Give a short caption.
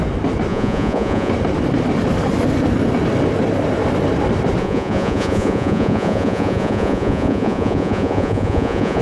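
A loaded coal train passes behind a Class 66 diesel locomotive.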